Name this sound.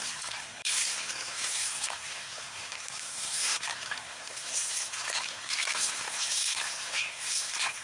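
water splashing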